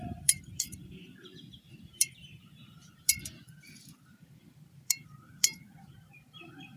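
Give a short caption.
Wet seed pods bursting inside a glass bottle, the flung seeds and pod pieces striking the glass: about nine sharp clinks at irregular intervals, each with a short ring.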